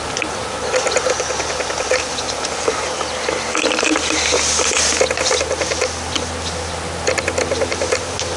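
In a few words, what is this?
handling noise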